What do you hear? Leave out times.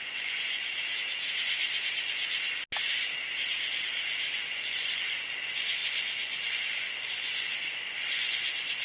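Night chorus of crickets and other insects.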